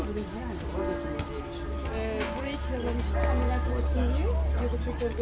park, venloer str. - kiosk, little party
Cologne, Germany, September 2009